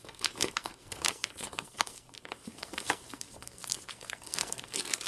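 Plastic ration packaging crinkling and rustling as it is handled, a run of irregular short crackles, a little busier near the end.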